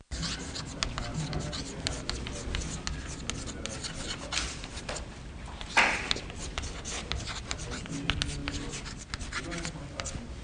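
Chalk writing on a blackboard: a run of quick scratches and taps as a heading is chalked up. One louder burst of noise comes about six seconds in.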